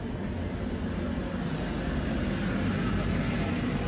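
InterCity 225 passenger train, driving van trailer leading, moving slowly past along the platform: the rumble of its wheels on the rails and its coaches, swelling about two and a half seconds in and then easing.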